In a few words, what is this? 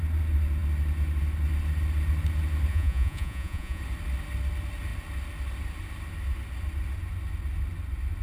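rumble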